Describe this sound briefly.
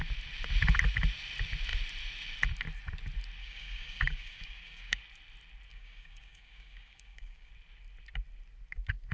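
Skis sliding and scraping over snow at speed, with wind rumbling on the camera's microphone and frequent short knocks.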